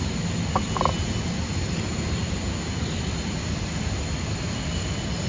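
Steady forest ambience: the even hiss of a shallow stream with insects, and two short chirps about a second in.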